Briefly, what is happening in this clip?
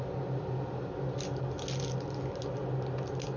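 Steady low mechanical hum with a few faint clicks, broken by three brief dropouts to silence where the recording cuts.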